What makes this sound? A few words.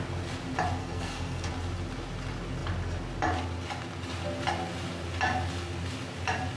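frying pan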